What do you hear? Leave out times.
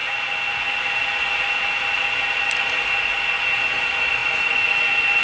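HO-scale model trains running: a steady high-pitched whine over a rushing track noise.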